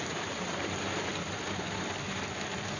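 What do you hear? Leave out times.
Heavy rain drumming on a car's roof and windshield, heard from inside the cabin as a dense, steady hiss that does not let up.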